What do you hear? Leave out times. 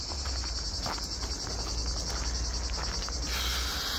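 A steady, shrill chorus of cicadas throughout.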